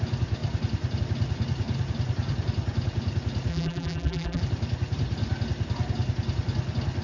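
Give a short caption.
A small engine running steadily at idle, with a fast, even pulse and no change in speed.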